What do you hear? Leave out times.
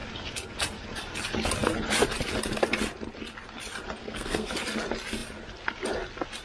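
Mountain bike rolling over dry leaf-covered dirt singletrack: tires crunching and rustling through fallen leaves, with sharp knocks and rattles from the bike over the rough ground.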